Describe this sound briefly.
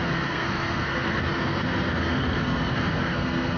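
Microlight aircraft's engine and propeller running steadily in flight.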